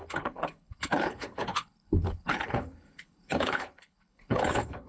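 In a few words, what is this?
screws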